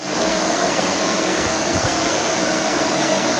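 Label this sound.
hiss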